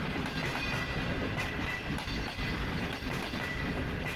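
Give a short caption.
Green Line Express passenger coaches rolling past close by: a steady rumble of steel wheels on rail, with repeated clicks as the wheels cross rail joints.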